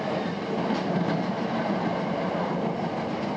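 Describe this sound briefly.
Sanyo Electric Railway 5000 series electric train running at speed, heard from inside a passenger car: a steady noise of wheels on rails.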